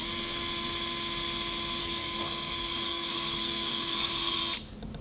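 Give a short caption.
Powered surgical drill driving a guide wire into the tibia at the superficial MCL fixation point.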